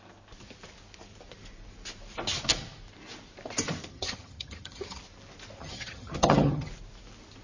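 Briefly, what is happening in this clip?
Household handling noises.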